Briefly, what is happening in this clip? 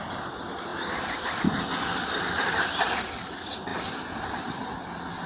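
A radio-controlled car running around an artificial-turf off-road track: a faint steady motor and tyre noise.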